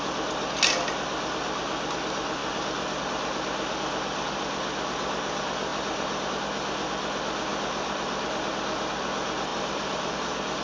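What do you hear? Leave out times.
A 1990 Cadillac Sedan DeVille's V8 idling steadily. Several sharp knocks and clanks come over it.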